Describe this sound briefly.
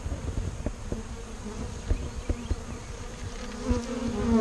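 Swarm of honey bees buzzing steadily around their cluster on a tree limb.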